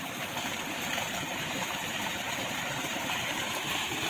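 Steady rushing and splashing of water pumped from an irrigation well, pouring out of a PVC outlet pipe into a concrete basin. The pump is primed and delivering a full flow. The rush grows brighter near the end.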